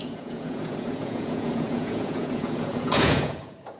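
Motorized range target carrier running along its overhead track, bringing the paper target in: a steady mechanical hum for about three seconds, then one loud thump about three seconds in.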